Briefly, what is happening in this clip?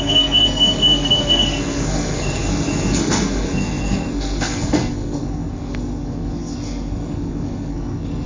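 Bangkok BTS Skytrain door-closing warning.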